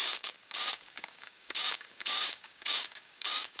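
Cordless drill run in a string of short bursts, each well under half a second, cutting countersinks into pre-drilled screw holes in a pine stick.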